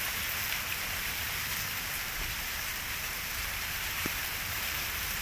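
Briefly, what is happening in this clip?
A steady, even hiss of outdoor background noise.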